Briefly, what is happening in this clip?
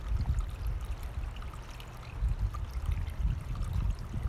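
Running mountain stream, a steady rush of water, under a gusting low rumble of wind on the microphone.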